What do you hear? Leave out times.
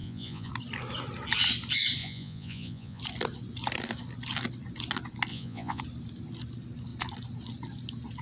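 An old dog chewing raw rabbit, including bone, with worn-down teeth, so she chews slowly. Irregular wet clicks and crunches, with a few louder ones scattered through.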